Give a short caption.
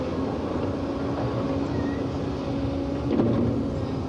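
Heavy diesel earthmoving machinery running steadily.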